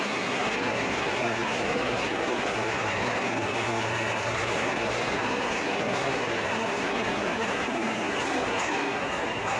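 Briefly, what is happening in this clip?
New York City subway train running past the platform of an underground station.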